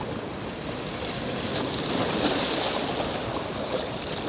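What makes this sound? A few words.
waves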